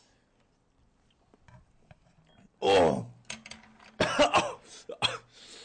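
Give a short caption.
Utensils scraping and clinking in a frying pan as noodles are served.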